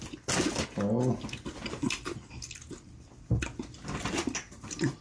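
Potato chips being bitten and chewed: scattered sharp crunches, the loudest a little past halfway, with a brief murmured voice about half a second in.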